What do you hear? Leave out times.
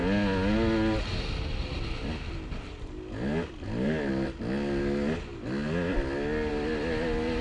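Dirt bike engine revving up and falling back over and over as the rider accelerates and shifts along the trail, heard from the rider's helmet over a low wind rumble.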